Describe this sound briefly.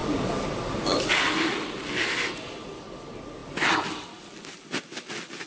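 Large-hall ambience picked up through table microphones: a steady hum with a faint steady tone and indistinct murmur.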